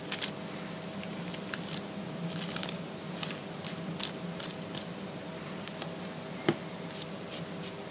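Flat paintbrush stroking acrylic paint onto thin crackly tissue paper: a quiet run of short scratchy brush strokes and paper crinkles, with one sharper tap near the end, over a faint steady hum.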